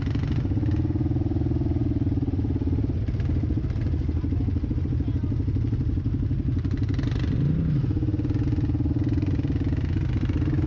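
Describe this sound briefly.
ATV engine running close by at idle and low trail speed, a steady rumble with the pitch rising and falling a few times as the throttle is blipped.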